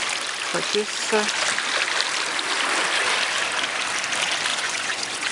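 Shallow surf washing over the beach where masses of spawning capelin are rolling in the water's edge: a steady hiss of moving water with many small splashes from the fish.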